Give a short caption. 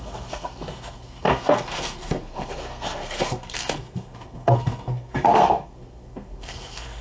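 Trading cards and packs being handled at a table.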